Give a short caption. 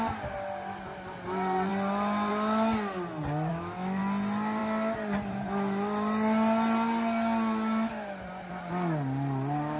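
Engine of a small off-road 4x4 revving hard through a deep mud pit.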